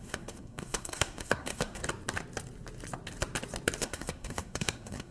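A deck of tarot cards being shuffled by hand: a dense run of irregular flicks and clicks.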